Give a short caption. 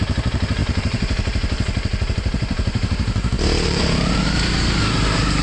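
Honda CRF single-cylinder four-stroke dual-sport motorcycle engine running with an even pulsing beat.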